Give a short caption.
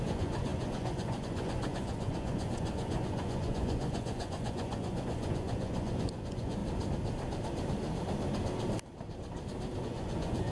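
Steam-hauled heritage passenger train running along the line, heard from aboard: a steady rolling and rumbling noise.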